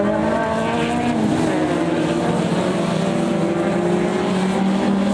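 Several small hatchback race cars' engines revving hard through a corner, their overlapping notes rising and falling as the pack passes.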